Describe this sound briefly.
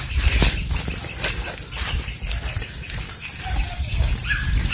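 Evening countryside ambience: small birds chirping.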